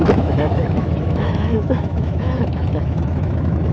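Motorcycle engines running at low revs in a stopped group of bikes, a steady low rumble.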